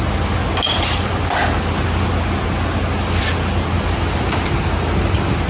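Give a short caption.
Stainless-steel mugs and pots clinking and knocking against each other and the steel table as drinks are made.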